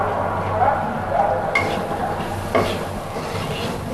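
Steel spatula stirring a spice paste frying in an aluminium pan, with a soft sizzle and two sharp scrapes of the spatula against the pan about a second apart in the second half.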